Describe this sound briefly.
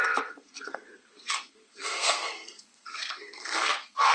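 A person breathing out hard in a series of short, noisy breaths.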